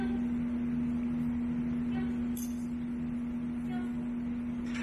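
A steady low-pitched hum throughout, with a few faint ticks and one brief high rattle about halfway through.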